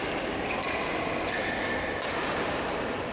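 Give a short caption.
Badminton rally.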